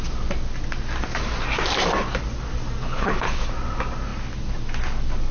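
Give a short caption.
Handling noise from a ring-binder manual: a plastic page sleeve and paper pages rubbed and rustled as a 5.25-inch floppy diskette is slid into the sleeve. There are a few short scrapes.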